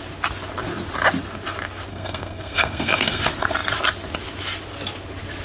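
Pokémon trading cards being handled and slid through a stack by hand: quiet scattered flicks and scrapes of card on card, busiest about two and a half to three and a half seconds in.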